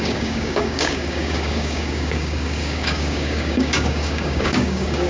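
Steady low drone of a standing diesel train, with footfalls and knocks on a metal boarding step and the carriage's steel floor, the sharpest a little before and after the four-second mark.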